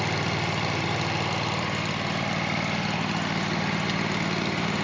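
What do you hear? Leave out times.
Engine idling steadily, left running to warm up.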